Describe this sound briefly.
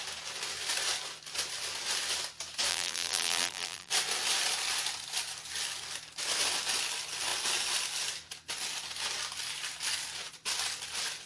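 A sheet of baking paper being crumpled and crinkled in the hands.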